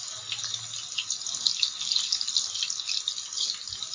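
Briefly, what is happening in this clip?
Spinach pakoras in gram-flour batter deep-frying in hot oil: a steady sizzle thick with fine, rapid crackles.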